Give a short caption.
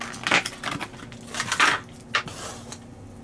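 Clear plastic blister packaging crackling and crinkling in the hands as it is pried open to free batteries, in a string of irregular crackles over a faint steady hum.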